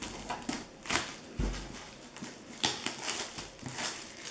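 Clear plastic shrink-wrap being torn and peeled off a small card-game box, crinkling and crackling in irregular bursts, with a soft knock of the box against the table about one and a half seconds in.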